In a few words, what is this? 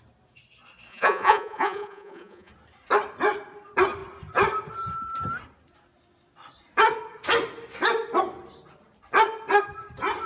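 dog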